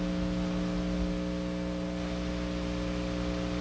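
A steady low electrical hum, several steady tones at once, over a faint hiss, unchanging throughout.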